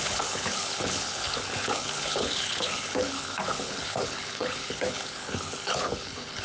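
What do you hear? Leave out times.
Diced tomatoes, onion and chili frying in oil in a nonstick pan, with a steady sizzle that eases off gradually, while a spatula stirs them with irregular scraping taps against the pan.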